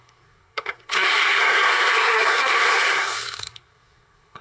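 A handheld power tool with a 10 mm socket runs for about two and a half seconds, starting about a second in, spinning out a fastener that holds a car's washer fluid reservoir. A few small clicks come just before it starts.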